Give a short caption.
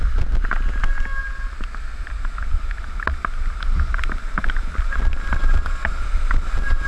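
Mountain bike running fast down a rocky, wet dirt trail: wind buffeting the microphone as a steady low rumble, with frequent sharp knocks and rattles from the bike over rocks and roots.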